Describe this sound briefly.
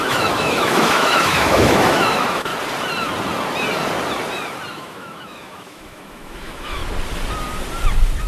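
A flock of gulls calling in fast runs of short, repeated yelping notes, over the wash of surf.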